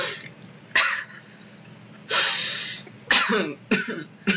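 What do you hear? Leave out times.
A person's hard, cough-like laughter: a string of short, breathy bursts heard over a video-call microphone.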